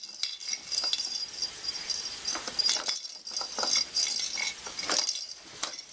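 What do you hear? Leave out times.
Hard plastic baby toys clicking and rattling as a baby mouths and bats at them, including a clear bead-filled rattle ball.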